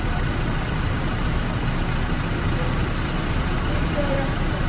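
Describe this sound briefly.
SUV engine idling steadily.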